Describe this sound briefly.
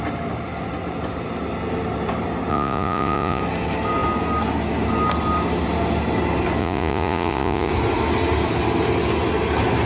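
John Deere 1270G harvester working a stem.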